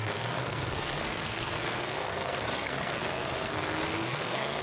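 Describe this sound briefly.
Several demolition derby truck engines revving hard, their pitch swelling up and falling back again and again as the trucks ram and shove one another in the arena.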